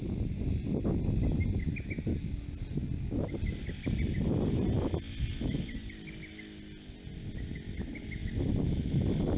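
Wind buffeting the microphone in uneven gusts over a steady high drone of insects, with small clusters of faint chirps. When the wind drops, about six seconds in, the faint hum of a distant model aircraft engine comes through.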